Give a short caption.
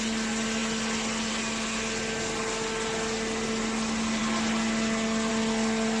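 Hydraulic scrap metal baler running, its power unit giving a steady pitched hum over general machine noise.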